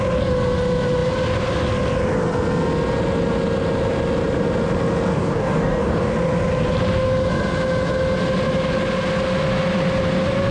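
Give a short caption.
A 7-inch long-range FPV quadcopter's motors and propellers whining steadily in flight, heard from the onboard camera, the pitch wavering slightly as the throttle shifts. A few brief swells of rushing hiss come and go.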